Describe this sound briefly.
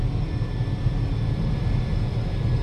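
Steady road rumble of a moving bus.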